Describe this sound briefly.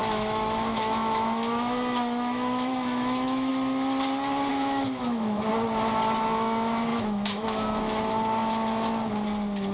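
Rally car engine heard from inside the cabin, running at high revs over a steady hiss of tyres on gravel. Its pitch holds high.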